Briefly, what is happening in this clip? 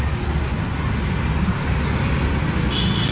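Outdoor background: a steady low rumble.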